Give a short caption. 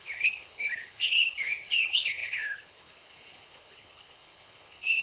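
Male red-billed leiothrix (Pekin robin) singing.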